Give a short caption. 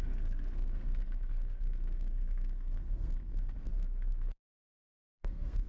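Steady low rumble of a moving vehicle, road and engine noise picked up by a camera riding along with it, with light rattles and ticks.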